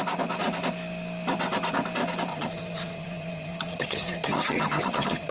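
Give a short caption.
A coin scratching the coating off a paper lottery scratch-off ticket, in short runs of quick back-and-forth strokes with brief pauses between them.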